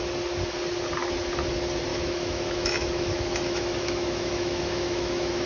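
A steady mechanical hum, fan-like, with one light click about halfway through as the steel vise parts are handled.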